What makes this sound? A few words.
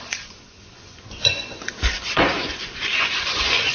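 fork and plate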